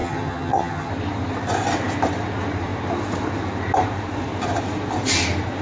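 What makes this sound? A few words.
spatula and pan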